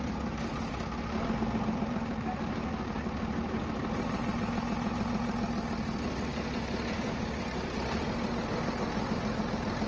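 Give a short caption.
Large engine of a pond-draining water pump running steadily.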